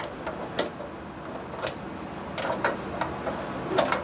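Insulated wires and plastic twist-on wire connectors clicking and rattling against a baseboard heater's sheet-metal junction box as they are pushed inside. The clicks come irregularly, with a few together around three seconds in and again near the end.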